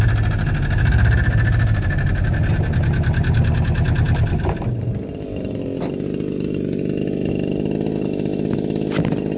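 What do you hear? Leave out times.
Small engine of a hedge trimmer running steadily.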